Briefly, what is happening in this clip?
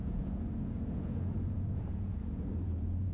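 Motorboat under way: a steady engine hum under wind buffeting the microphone and the rush of water.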